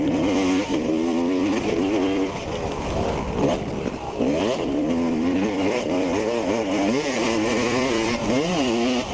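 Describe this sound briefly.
Dirt bike engine revving up and down continuously as it is ridden hard off-road.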